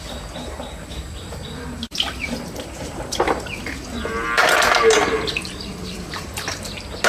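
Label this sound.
cow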